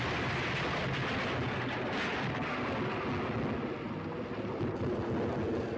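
Loud, steady rumbling crash noise of a car going off the road and tumbling down a slope, with no single clear impact standing out.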